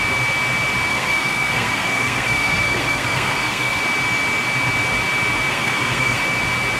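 Low, steady hiss of room tone with a thin, constant high-pitched whine running through it. No distinct sound stands out.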